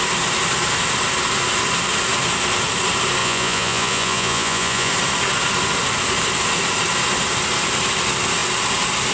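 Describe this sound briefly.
Large band sawmill running steadily.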